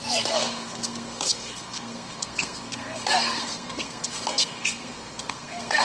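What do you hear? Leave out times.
Tennis rallies.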